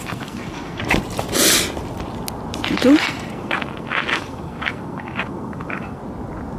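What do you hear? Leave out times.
A camera being set down on the ground, with a sharp knock and rustling of handling.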